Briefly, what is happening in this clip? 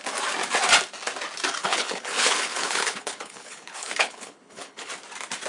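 Latex twisting balloons rubbing and crinkling against each other and against the hands as a balloon figure's arms are bent and repositioned. The handling noise is dense and irregular.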